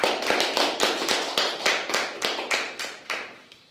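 Hand clapping, distinct even claps about three to four a second, fading away near the end.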